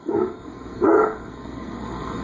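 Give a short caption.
A dog barking.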